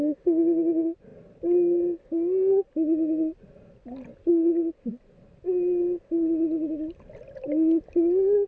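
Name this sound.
humming voice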